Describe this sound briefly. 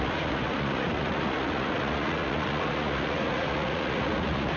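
Motorcycle engine running while riding, heard through a loud, steady rush of wind over the onboard microphone; a faint engine note drifts slowly up and down in pitch.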